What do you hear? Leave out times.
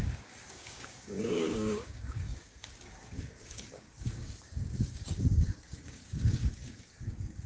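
Puppies play-fighting.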